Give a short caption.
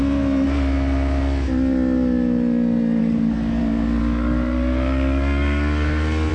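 Kawasaki Ninja 400's parallel-twin engine from on board, revs rising and falling several times as the bike accelerates between corners and rolls off the throttle into them.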